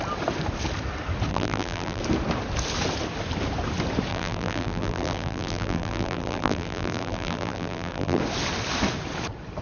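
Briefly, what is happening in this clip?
Wind buffeting the microphone over the rush and slap of choppy water, with a few sharper gusts.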